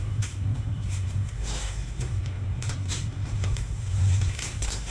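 Light, scattered rustling and scraping of trading cards and paper being handled, with a few small ticks near the end, over a steady low electrical hum.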